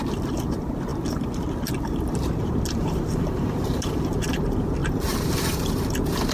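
People chewing and crunching lettuce salad close to the microphone, with scattered small clicks and scrapes of plastic forks against plastic salad containers, over a steady low hum.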